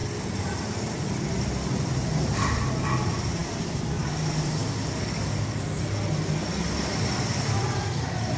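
Steady low rumble of distant urban traffic, with a few faint brief sounds about two and a half seconds in and a short high tone near the end.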